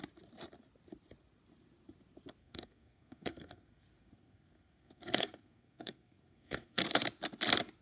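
Scattered clicks and rustles of a small plastic Littlest Pet Shop figure being handled and set down on plastic disc pieces, with louder bursts of rustling about five seconds in and again near the end.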